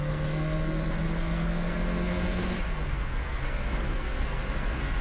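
Supercharged VW Corrado G60 engine (1.8-litre four-cylinder with G-Lader), heard from inside the cabin, pulling hard in third gear with a slowly rising pitch. About three seconds in the pitch drops back to a lower steady note.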